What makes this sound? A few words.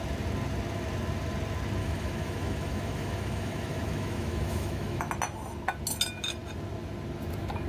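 spoon and bowl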